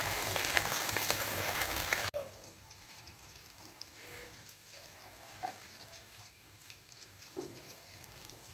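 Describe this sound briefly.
Hot oil sizzling as noodle-wrapped pork balls deep-fry in a wok.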